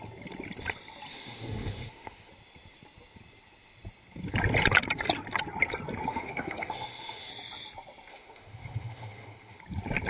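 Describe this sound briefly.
Scuba diver breathing through a regulator underwater.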